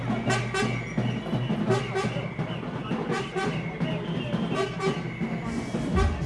The Yaa, Chippenham Mews, London, UK - Preparing for Mass...
… we are in a court yard at Notting Hill Gate… it’s Carnival Monday…! The place here is home of Yaa Asentewaa Arts Club… I’ve been here for hours… witnessing with growing excitement what I remember from Rio de Janeiro as “concentracao”… the “moment” just before the march… (that “moment” can take hours… and indeed the build-up of “concentracao” takes weeks and months…!)… so here just the last 14 odd minutes…
… it’s a special one though… listen, the order of characters and groups tells a history…”condensed”…
(…I’m linking these recordings to the map… 9 years past… in honour of Carnival and, of Claudia Jones, the “mother of Carnival” …!)